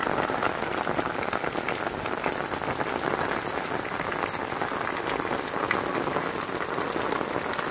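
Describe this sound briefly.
Heavy rain pouring steadily, a dense patter of drops with a few sharper drop hits.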